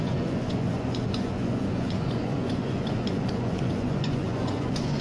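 Wooden rolling pin rolling out a stuffed kachori dough round on a stone countertop: faint, irregular light clicks as the pin moves back and forth, over a steady low hum.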